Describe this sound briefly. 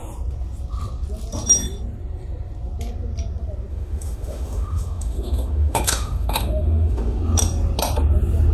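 Metal tools clinking and clicking while a socket spanner is fitted onto a scooter's rear axle nut.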